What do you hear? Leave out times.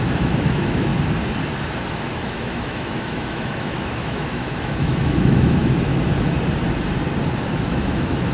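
Steady rain from a thunderstorm.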